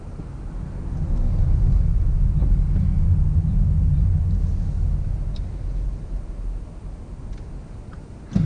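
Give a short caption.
Low vehicle rumble heard from inside a car's cabin.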